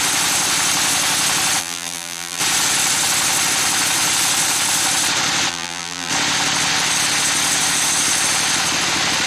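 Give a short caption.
Band sawmill running, its blade cutting lengthwise through a trembesi (rain tree) log: a steady, dense hiss of the cut over the machine's hum.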